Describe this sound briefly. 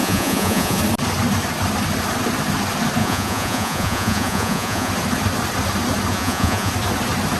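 Steady rushing of a forest stream over rocks.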